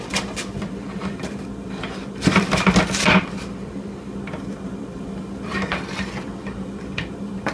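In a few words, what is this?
spatula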